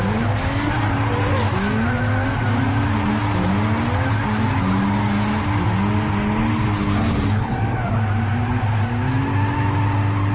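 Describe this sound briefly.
Two drift cars running in tandem: a steady low engine drone with the engine note repeatedly rising and falling as the throttle is worked, over tyre skid noise.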